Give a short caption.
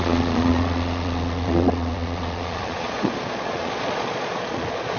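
Motorboat engine running at speed over the rush and splash of its wake.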